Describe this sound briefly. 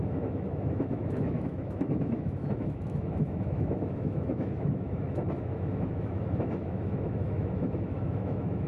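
A KiHa 185 series diesel railcar underway, heard from inside the car: the steady rumble of its diesel engine and wheels on the rails, with occasional faint clicks from the track.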